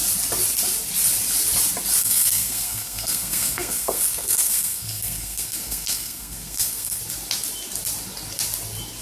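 Chopped onion and capsicum sizzling in butter in a non-stick kadai, with a wooden spatula scraping and clicking against the pan as it is stirred. A steady hiss runs under scattered sharp ticks.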